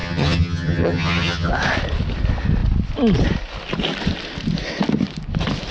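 Scuffs and clacks of beach pebbles and boulders underfoot, with a low rumble on the microphone in the first half. A man gives a short falling grunt about three seconds in.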